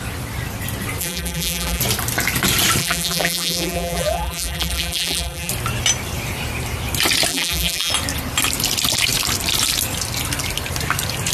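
Sparge water and wort trickling and dripping during manual continuous (fly) sparging of an all-grain mash, with irregular splashes and one sharp knock about seven and a half seconds in.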